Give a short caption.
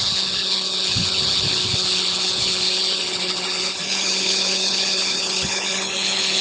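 Small electric motors of a toy borewell drilling rig running steadily, spinning drill rods down into wet mud.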